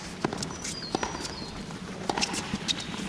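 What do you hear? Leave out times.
Two runners' footsteps on a dirt trail covered in dry fallen leaves: irregular crunching steps scattered throughout, with short high chirps in the background.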